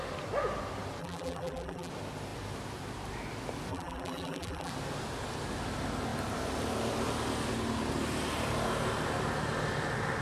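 A motor engine runs in the background, growing louder from about halfway through. There is a short high animal call about half a second in.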